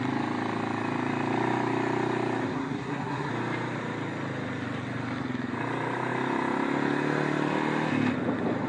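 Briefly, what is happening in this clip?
ATV engine running under way, its pitch stepping up and down as the throttle and speed change, with a couple of easier, quieter stretches.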